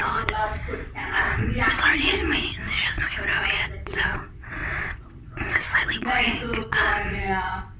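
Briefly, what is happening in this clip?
A woman whispering close to the microphone, in a continuous run of hushed talk.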